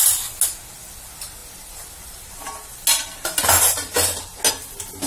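Metal spoon clinking and scraping against a pan of masala as spices are worked in, in irregular sharp strokes that come thickest in the second half, over a faint sizzle of the masala frying.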